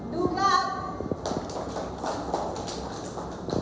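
A short drawn-out voice near the start, then from about one and a half seconds in, an irregular patter of many children's footsteps and taps on a hard floor.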